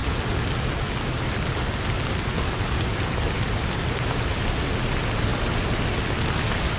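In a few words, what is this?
rain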